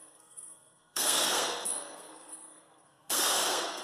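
Two rifle shots from an M1 Garand, about two seconds apart, each echoing off the walls of an indoor range and trailing a long decay. A faint high metallic ringing follows each shot.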